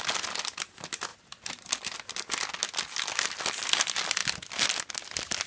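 Crinkly plastic packet crackling and rustling in irregular bursts as it is handled and a cat pushes its head into it.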